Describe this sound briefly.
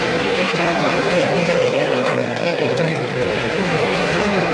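Motorcycle and car engines running continuously as two motorcycles and a car circle the vertical wooden wall of a well-of-death drum. The engines make a steady, loud drone that rises and falls a little in pitch.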